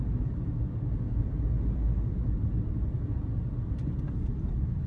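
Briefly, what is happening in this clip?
Steady low rumble of road and engine noise inside a car cruising at motorway speed.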